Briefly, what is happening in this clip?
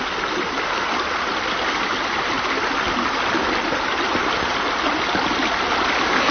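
Water spilling from a raised spa into a swimming pool.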